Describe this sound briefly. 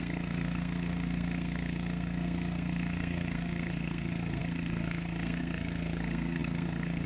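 Garden pulling tractor's engine running at a steady, loud pitch under load as it drags a weight-transfer sled.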